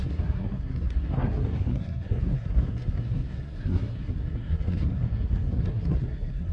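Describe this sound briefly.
Wind buffeting a handlebar-mounted action camera's microphone on a moving bicycle, with the tyres running over brick paving: a steady low rumble.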